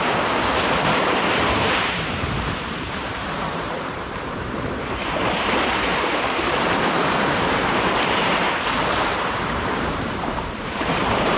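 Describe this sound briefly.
Sea waves breaking and washing up the shore.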